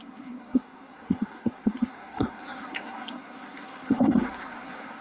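Small wet knocks and taps of water lapping against a small dinghy's hull, over a faint hiss of moving water, with a louder cluster of knocks about three and a half seconds in.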